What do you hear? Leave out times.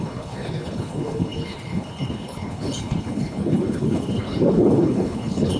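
Hanging wind chimes tinkling with scattered bright tones as they sway. A low rushing sound swells and fades several times underneath.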